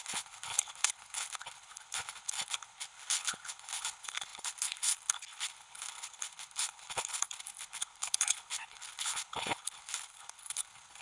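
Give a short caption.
Scattered sharp plastic clicks and taps from the plastic housing of a clamp-on current probe being handled and turned over while its battery pack is taken out.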